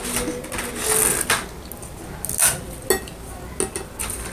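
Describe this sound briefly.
Crisp pappad crackling and crunching as it is broken and eaten: a handful of sharp snaps.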